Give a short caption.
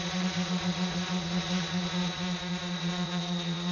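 Quadcopter drone's motors and propellers whining steadily with a high pitched hum, heard through its onboard camera.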